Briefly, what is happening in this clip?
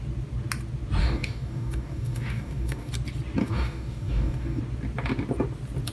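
Origami paper being folded and creased by hand: faint scattered crinkles, rustles and small clicks of the paper.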